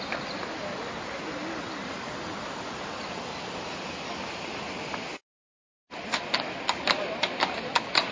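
Steady rush of splashing fountain water, then after a brief cut-out, a horse's hooves clip-clopping on stone paving, about three strikes a second, as it pulls a carriage past.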